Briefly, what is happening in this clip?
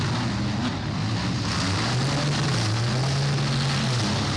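Several demolition derby cars' engines revving hard at once, their pitches rising and falling over one another without a break.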